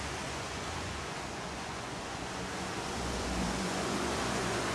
Sequence of a journey with 'Tramwaj 19' from Bytom to Katowice, past peri-urban brownfield sites and along humming traffic arteries of the Upper Silesian Industrial Region. The tram itself couldn't be more regional: a 'Konstal 105Na', manufactured from 1979 to 1992 in Chorzów's Konstal factories.
Recorded with binaural microphones.
Chorzów, Poland, 4 August 2014